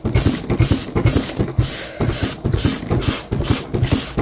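A tissue rubbing black soft pastel into paper, quick back-and-forth scrubbing strokes about three a second.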